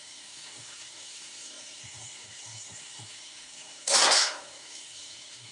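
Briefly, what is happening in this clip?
Small parts of a Sovol SV-07 Plus 3D printer's bed assembly clicking and tapping as it is worked by hand, with the bed springs being swapped for fixed spacers, over a steady hiss.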